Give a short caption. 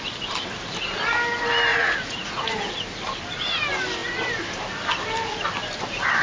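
Domestic chickens clucking.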